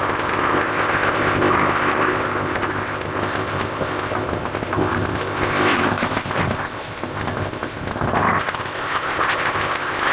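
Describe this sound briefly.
Strong wind buffeting the microphone over rough sea rushing and breaking along a cargo ship's hull, a continuous rushing noise that swells louder in irregular surges.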